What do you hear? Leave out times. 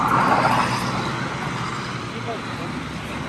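Road traffic going by on the highway.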